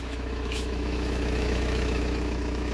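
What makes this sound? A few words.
diesel engine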